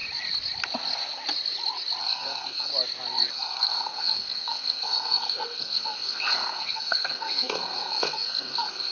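Bush night chorus: a steady high-pitched insect trill, with frogs calling in short repeated notes about once a second. There is a single sharp click about half a second in.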